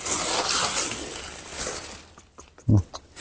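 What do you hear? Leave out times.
Rustling and crinkling noise.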